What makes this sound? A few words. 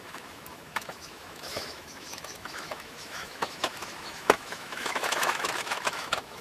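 knife on wood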